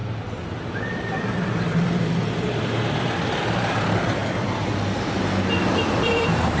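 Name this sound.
passing vehicles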